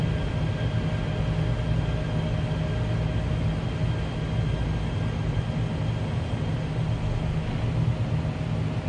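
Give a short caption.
Interior running noise of a Dawonsys-built Seoul Line 4 electric subway train as it slows into a station and stops.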